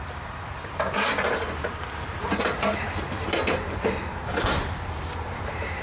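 A finned metal cooler core being slid out of a tractor's radiator and cooler stack, knocking and clattering against its frame about four times between one and five seconds in.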